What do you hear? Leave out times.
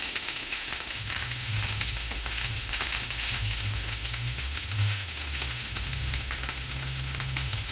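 Crumbled chorizo sizzling in hot oil in a frying pan, with a steady hiss and many small crackling pops over a low rumble, stirred now and then with a spatula.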